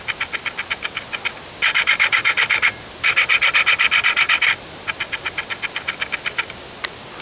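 Rapid chirping calls in trains of about ten chirps a second, each train lasting a second or so. Loud trains alternate with fainter ones, as if answering back and forth. A thin, steady high whine runs underneath.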